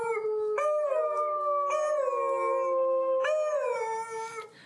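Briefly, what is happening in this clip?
Beagles howling together.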